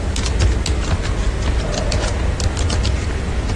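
Computer keyboard typing: a quick, irregular run of faint key clicks, with a pause around the middle, over a low steady hum.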